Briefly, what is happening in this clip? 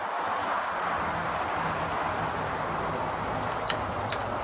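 Steady outdoor road-traffic noise.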